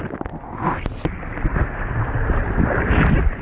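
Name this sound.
helicopter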